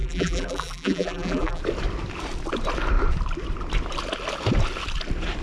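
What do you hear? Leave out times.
Water splashing in irregular bursts as a hooked rainbow trout thrashes at the surface close to the bank, over a low steady rumble.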